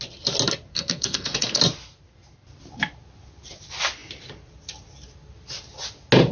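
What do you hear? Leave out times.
Screwdriver tip scraping and tapping inside a machined metal turner's cube, clicking the loose nested cubes against the outer one in irregular small knocks and scratches.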